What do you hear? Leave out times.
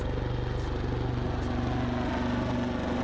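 Small fishing boat's engine running steadily at speed, loud and close.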